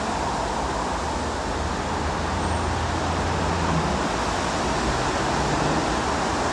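Two Class 37 diesel locomotives on full power, their English Electric V12 engines giving a steady low drone that slowly grows louder as they approach.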